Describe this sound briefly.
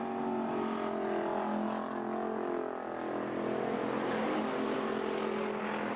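Street stock race cars' engines running hard around the track, their pitch rising and falling over and over as the cars accelerate, lift and pass by.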